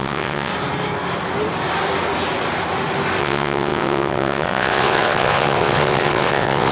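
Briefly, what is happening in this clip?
A pack of stock cars racing around a short oval track, many engines running together in a dense, steady din.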